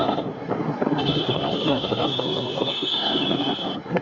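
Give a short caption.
Road traffic noise with voices in the background.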